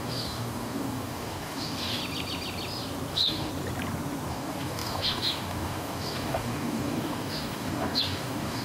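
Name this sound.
bird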